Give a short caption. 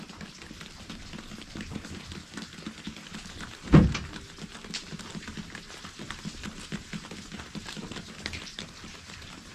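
Chickens clucking.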